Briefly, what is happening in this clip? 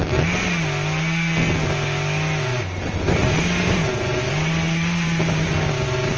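Chainsaw idling unevenly.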